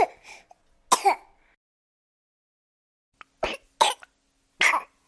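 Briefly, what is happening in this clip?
A baby coughing in short separate coughs.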